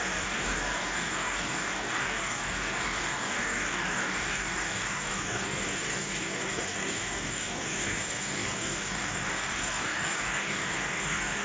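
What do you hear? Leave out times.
Massey Ferguson 3065 tractor's diesel engine running steadily at working speed, heard from inside the cab.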